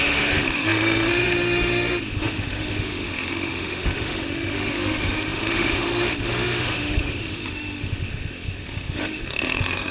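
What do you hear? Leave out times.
Honda CRF230 dirt bike's single-cylinder four-stroke engine running under constantly changing throttle, its revs rising and falling, with scattered knocks and clatter as the bike jolts over a rough dirt trail.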